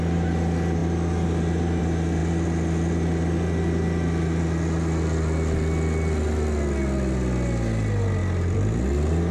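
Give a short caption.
John Deere 1025R compact tractor's three-cylinder diesel engine running steadily while the tractor is driven.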